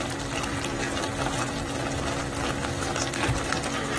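Thick mango-and-sugar syrup simmering in a non-stick pan, with a faint steady crackle of small bubbles as a silicone spatula stirs through it. A steady low hum runs underneath.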